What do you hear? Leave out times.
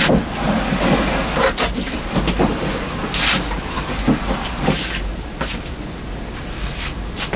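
Plastic snake tub being handled.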